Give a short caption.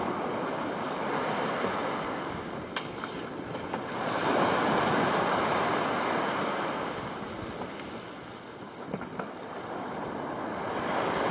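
Small waves breaking and washing up a sand beach.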